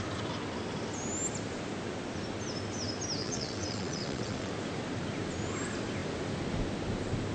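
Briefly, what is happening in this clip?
Steady rushing outdoor noise across the woods.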